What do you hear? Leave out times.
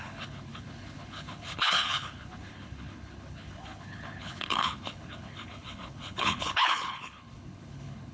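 A chow chow puppy barking.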